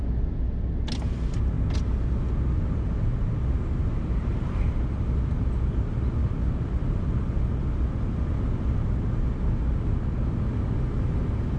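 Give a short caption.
A Suzuki Hustler being driven at steady road speed, a constant low rumble of engine and tyre noise heard from inside the cabin.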